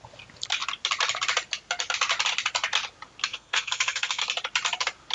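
Computer keyboard being typed on: a quick run of keystrokes starting about half a second in, with a short pause near the middle.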